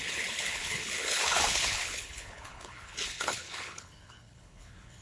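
Die-cast 1:64 cars rolling fast down a plastic gravity-racing track after the gate drops: a dense rolling rattle of small wheels on the track, loudest about one and a half seconds in, with a few sharp clicks near three and a half seconds, then fading out about four seconds in.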